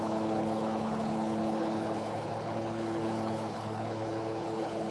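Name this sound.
lawn mower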